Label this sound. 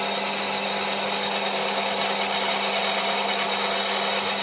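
band saw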